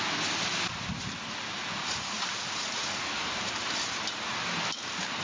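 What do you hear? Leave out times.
Mung beans being rubbed and swished by hand in a metal basin of water, with small splashes and clicks.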